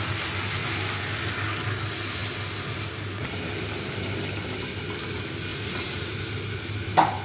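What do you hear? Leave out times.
Taro corms sizzling in hot spiced oil in a metal pan.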